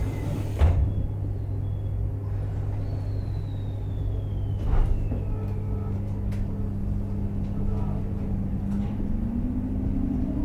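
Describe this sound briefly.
Inside a JR East 719 series 5000-subseries electric train standing before departure.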